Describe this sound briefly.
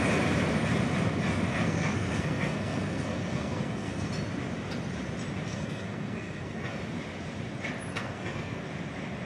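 Freight train of gondola cars rolling past, a steady rumble with wheels clattering over the rail joints.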